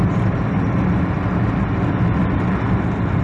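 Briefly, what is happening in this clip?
Steady road noise of a car driving at an even speed, heard from inside the cabin: engine and tyres running together with a low hum and no change in speed.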